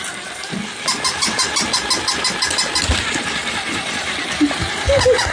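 Motorized plush toy dog's mechanism running with a rapid, even clicking whir of about five clicks a second. It fades about halfway and picks up again near the end, with a few soft knocks.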